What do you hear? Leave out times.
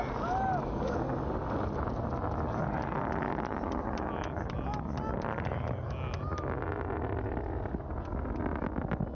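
Delta II rocket's engines and solid boosters in flight: a continuous deep rumble laced with sharp, irregular crackling.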